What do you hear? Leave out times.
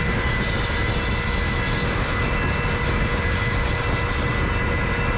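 Centrifugal pump set running steadily under load, a loud constant motor drone with a steady whine in it.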